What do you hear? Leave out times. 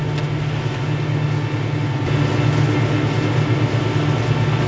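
Heavy construction machinery engine running steadily, with people talking over it.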